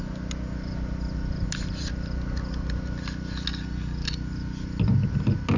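Scattered light metallic clicks of a Smith & Wesson M&P 15 Sport II AR-15 rifle being taken apart, its upper and lower receivers separated and the bolt carrier group drawn out, with a few louder knocks near the end, over a steady low hum.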